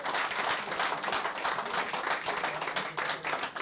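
A small group of people clapping, dense and irregular, beginning to die away near the end.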